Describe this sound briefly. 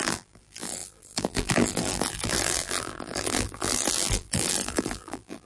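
Snap-off utility knife cutting and scraping through packing tape on a cardboard box, with irregular scratches, tape rasps and sharp clicks as the box is handled.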